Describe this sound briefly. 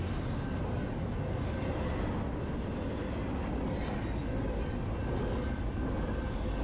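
Double-stack intermodal freight train passing at close range: continuous rumble of the cars' wheels rolling over the rails.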